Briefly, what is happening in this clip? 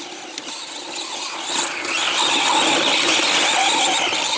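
Electric motor and drivetrain of a Traxxas Slash 4x4 radio-controlled truck whining as it laps a snowy track.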